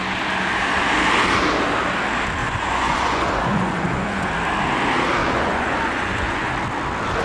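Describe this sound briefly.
Street noise from a bicycle ride.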